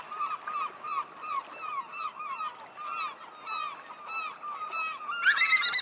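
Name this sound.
animal calls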